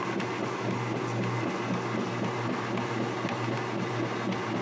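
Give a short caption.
Vintage KitchenAid direct-drive top-load washing machine in its agitate cycle: a steady motor hum under a regular pulsing slosh of water and clothes with each stroke of the large finned agitator.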